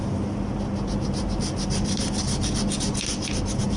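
Pencil writing on paper: quick scratchy strokes that grow busier after about a second and a half.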